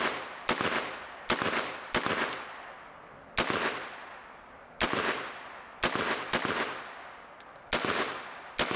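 An AR-15-type rifle fired about ten times at an uneven pace, a few shots in quick pairs, each shot followed by a ringing echo that dies away.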